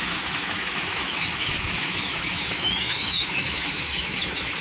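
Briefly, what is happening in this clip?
Rural outdoor ambience: a steady high hiss of insects and birds.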